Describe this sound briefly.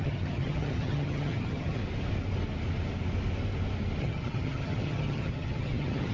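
CLAAS combine harvester running at work shelling corn, heard from inside the cab: a loud, steady low drone of engine and threshing machinery.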